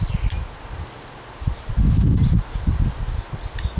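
Carving knife cutting into a small hand-held wood figure: low handling bumps, strongest about two seconds in, and two short sharp clicks, one near the start and one near the end.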